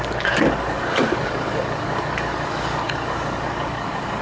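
Two sharp clicks about half a second apart, about half a second in, then a couple of faint ticks, over a steady low hum: a Volvo XC90's rear door handle and latch being worked as the door is opened.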